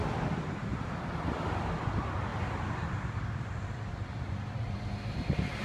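Motorcade cars driving past on the road: a steady traffic rumble, with one vehicle swelling louder as it passes close near the end.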